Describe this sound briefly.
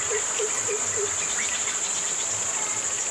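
A steady, high-pitched insect chorus, with scattered short bird chirps and a few brief low calls over it.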